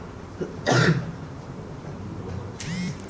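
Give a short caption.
A person coughing: three coughs in quick succession.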